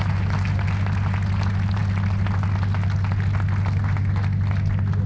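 Audience applauding, a steady patter of many hands clapping that thins toward the end, over a steady low hum.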